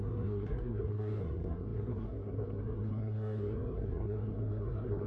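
Outboard motor running at a steady speed as a small boat crosses choppy water, with wind rushing over the microphone.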